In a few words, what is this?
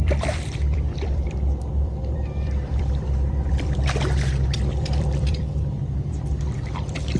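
fish splashing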